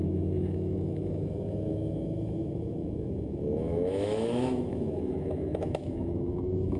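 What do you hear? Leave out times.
Car engines running as cars drive by.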